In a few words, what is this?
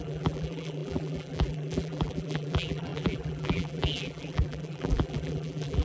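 stylus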